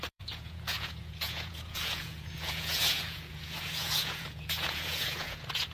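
Footsteps on a gravel driveway at a walking pace, with handling rustle from a hand-held camera, over a steady low hum.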